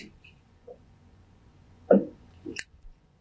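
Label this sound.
stylus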